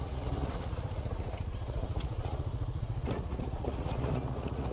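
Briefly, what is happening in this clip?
A vehicle's engine running at low speed with a steady low drone, while the tyres crunch and knock over loose rock.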